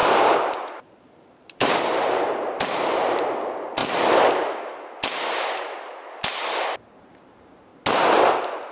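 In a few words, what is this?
pistol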